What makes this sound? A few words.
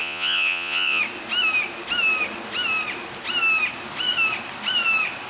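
animal call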